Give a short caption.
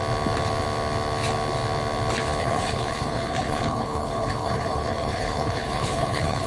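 Testo 320 combustion analyzer's built-in sampling pump running steadily during a flue-gas measurement, a constant hum with a few faint taps.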